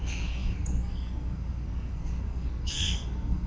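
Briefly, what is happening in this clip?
Wild birds calling: four short, harsh calls.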